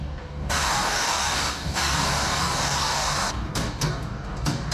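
Compressed air hissing from a workshop air line used in fitting a motorcycle tyre. A long blast of about three seconds, broken once briefly, is followed by a quick run of short spurts.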